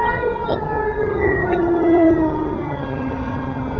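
A feral cat's long, drawn-out yowl that rises sharply at the start and then slowly sinks in pitch: a territorial warning at a rival cat.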